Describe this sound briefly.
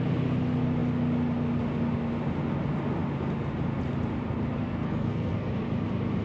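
Inside the cabin of a stage 2 tuned 2013 Subaru WRX STI at about 130 mph.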